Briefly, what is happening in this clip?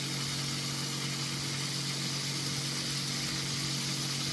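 Zhonglian Sky Star mini ceiling fan motor humming while it drives a Lego gearbox and model fan, which whir.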